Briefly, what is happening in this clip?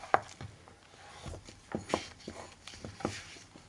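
Bone folder rubbing and scraping over fabric-covered chipboard, pressing the fabric into the spine groove so it sticks, with scattered light taps.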